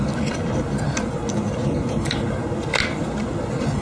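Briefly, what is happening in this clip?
Small metal-and-plastic clicks and taps as the trigger mechanism is worked back into a Glock 19's polymer frame by hand.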